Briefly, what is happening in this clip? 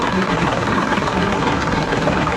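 Level-crossing warning bell ringing in a rapid, steady run of strokes while the barrier is closed, signalling that a train is coming.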